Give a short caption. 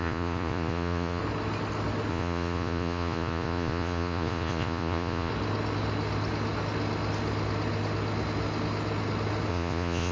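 Heavy vehicle's diesel engine running steadily at an even speed, a deep constant drone, with a few faint clicks over it.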